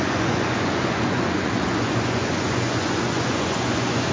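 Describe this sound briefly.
Steady rush of a stream running over rocks and stones.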